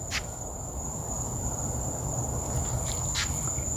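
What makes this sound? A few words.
cricket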